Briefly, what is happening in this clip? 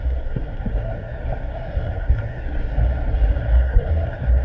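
Muffled underwater pool sound through a camera's housing.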